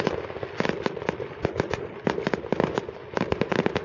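Fireworks going off: a rapid, irregular run of sharp bangs and pops, several a second.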